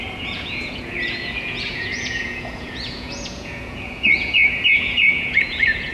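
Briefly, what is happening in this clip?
Birds chirping and singing steadily.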